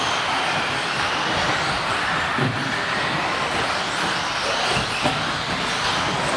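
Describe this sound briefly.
Electric radio-controlled 2WD off-road buggies racing on an indoor carpet track. Their motors whine, rising and falling in pitch, over a steady din that echoes in a large hall, with a few light knocks.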